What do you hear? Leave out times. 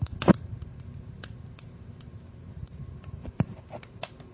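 Douglas fir burning at full burn in a batch box rocket mass heater's firebox, crackling with irregular sharp pops.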